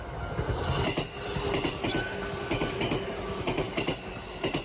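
JR East 205 series electric multiple unit passing close by: a steady rumble with its wheels clicking in quick pairs over the rail joints (clickety-clack) about once a second. The clatter stops and the rumble fades near the end as the last car goes by.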